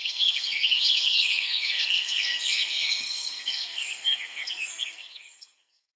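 Several songbirds chirping and singing at once, many quick overlapping chirps and trills, fading out near the end.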